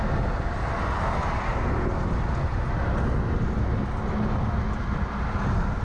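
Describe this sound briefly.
Toyota Aristo being driven, with a steady loud rumble of engine and road noise and a wash of noise over it.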